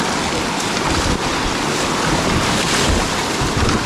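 Whitewater rushing around a kayak as it runs a rocky rapid, a steady loud rush with wind buffeting the microphone in low rumbles.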